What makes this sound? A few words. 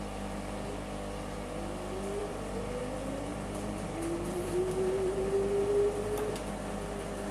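washing machine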